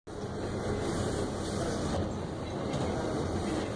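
Steady rumble and hum inside an R68 subway car standing at a station platform, with a single sharp click about two seconds in.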